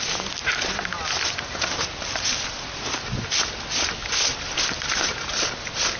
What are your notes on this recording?
vento tra il granoturco a Villastanza (settembre 2007)